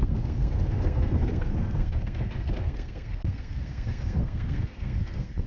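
Mountain bike descending a dirt trail at speed: wind rumbling on the camera microphone, with tyres on loose gravel and many short rattles and clicks from the bike over the bumps.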